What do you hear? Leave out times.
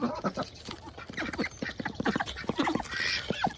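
Domestic ducks quacking and chattering in short calls, mixed with small taps and clicks.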